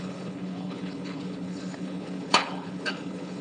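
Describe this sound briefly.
Burger buns sizzling on a steel flat-top griddle.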